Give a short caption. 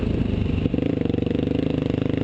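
Quad (ATV) engine running loud and close while being ridden over a bumpy dirt trail, with clatter from the ride.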